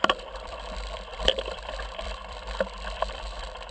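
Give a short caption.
Mountain bike riding down a dirt forest trail, heard from a camera on the moving rider: wind rumble on the microphone, tyre noise on the dirt and frequent sharp clicks and rattles from the bike over bumps.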